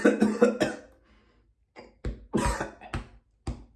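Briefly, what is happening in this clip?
A man coughing hard in fits.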